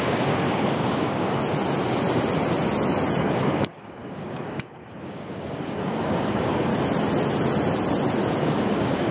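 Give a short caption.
Water rushing steadily over a concrete weir spillway, a constant even sound of falling water.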